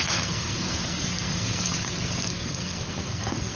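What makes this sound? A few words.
crackling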